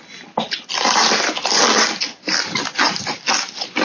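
A woman huffing and panting through her mouth to cool it from scalding-hot, spicy noodles, with one long, loud breathy exhale about a second in, followed by quick close-up mouth clicks.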